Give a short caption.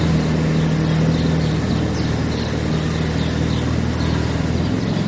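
Street ambience: a steady low engine hum from vehicles, with faint short bird chirps over it.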